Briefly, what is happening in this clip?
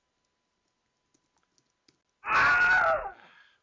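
A few light computer-keyboard taps.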